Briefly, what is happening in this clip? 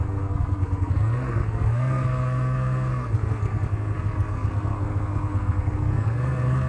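Snowmobile engine running on the trail, its pitch rising and falling as the throttle is opened and eased.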